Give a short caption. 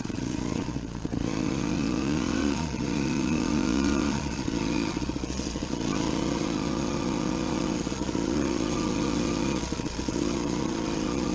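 Dirt bike engine idling with a fast, even pulse.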